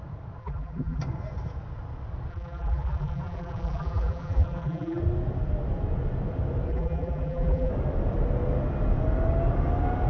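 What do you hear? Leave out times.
Renault Twizy's electric drive motor whining, rising steadily in pitch as the car accelerates away from a standstill. Road rumble builds beneath it. Two short clicks come in the quiet stretch before it pulls away.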